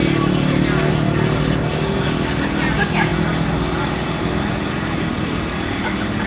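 A motor vehicle engine running steadily, strongest at first and slowly fading, over a noisy background.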